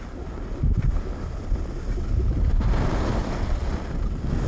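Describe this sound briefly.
Skis scraping over hard, crunchy snow on a downhill run, mixed with wind rushing over the microphone.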